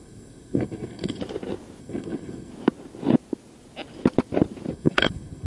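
Rustling, scraping and footsteps of a hiker moving through jungle undergrowth, with clothing and gear brushing the body-worn camera. A cluster of sharp knocks comes about three and a half to five seconds in, and the sounds die away near the end.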